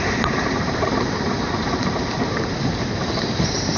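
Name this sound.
footsteps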